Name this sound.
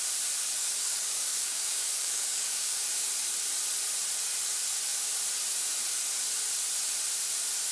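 paint sprayer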